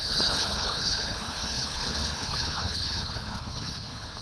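Steady buzz of a small toy camera quadcopter's propellers in flight, heard over a constant high insect trill.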